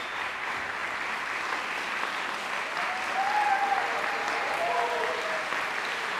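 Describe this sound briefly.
Concert hall audience applauding steadily.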